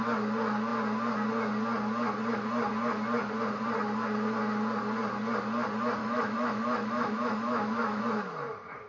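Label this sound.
blender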